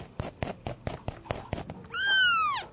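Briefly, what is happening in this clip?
A very young kitten meowing, six high calls spread apart, each falling in pitch as it ends.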